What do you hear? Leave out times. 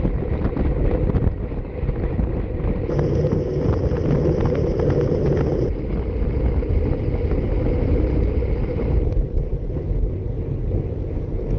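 Wind rushing over a bicycle-mounted action camera's microphone while riding a road bike at speed: a steady low rush of noise.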